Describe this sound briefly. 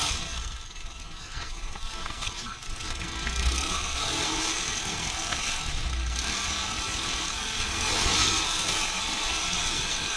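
Quad bike (ATV) engine running as it is ridden along a snowy track, its pitch rising and falling with the throttle, over irregular low rumbling.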